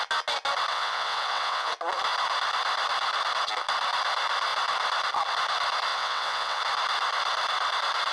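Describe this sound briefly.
P-SB7 spirit box sweeping through radio frequencies over an external speaker.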